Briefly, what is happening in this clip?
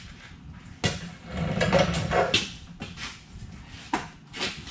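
Irregular metal knocks and clunks, a few sharp taps among them, as the door hinge pins of a 1988–1998 Chevrolet/GMC pickup are tapped out of their holes.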